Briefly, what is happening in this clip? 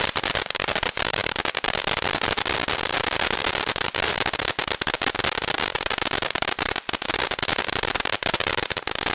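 Promise Land firework fountain burning.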